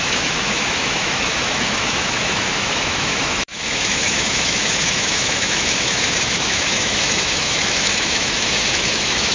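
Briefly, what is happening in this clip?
River water spilling over a concrete weir and churning through foaming white-water rapids below: a steady rushing roar.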